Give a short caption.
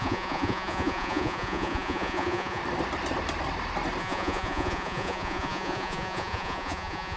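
Great Western Railway Turbo diesel multiple unit passing.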